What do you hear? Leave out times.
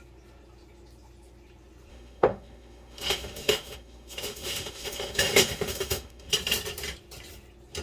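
Kitchen handling sounds: a sharp knock.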